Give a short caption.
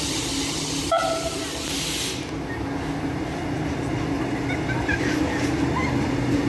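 Passenger train running past on the adjacent track.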